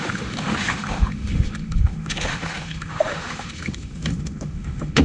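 Water trickling and splashing against a kayak while a landing net is handled, with small clicks and knocks of fishing gear on the hull and a sharper knock near the end.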